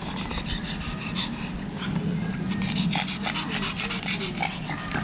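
Pug puppy making small mouth and nose noises: irregular quick soft clicks, coming thickest about three to four and a half seconds in, over a steady low hum.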